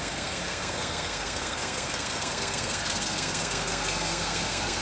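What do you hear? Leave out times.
1968 Oldsmobile 442's rebuilt 400 V8 running with a steady exhaust note.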